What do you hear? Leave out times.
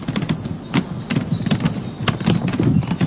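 Irregular knocks and clatter of wooden beehive supers being handled as they are strapped together and loaded onto a trailer.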